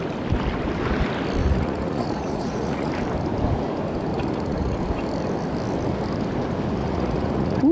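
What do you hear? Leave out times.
Wind buffeting the microphone over shallow sea water sloshing around a wading angler, a steady rushing noise.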